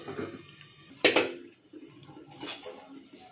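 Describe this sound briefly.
Steel spatula clinking and scraping in a steel kadai.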